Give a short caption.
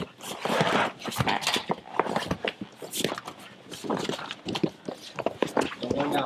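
Two men wrestling in a clinch, breathing hard and grunting with effort. Their clothes and bodies scuff and knock irregularly against padded walls and the mat.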